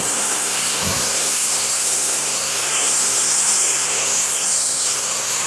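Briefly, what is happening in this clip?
Gasoline-engine pressure washer spraying a high-pressure fan of water onto vinyl siding: a loud, steady hiss of spray over the engine's low hum.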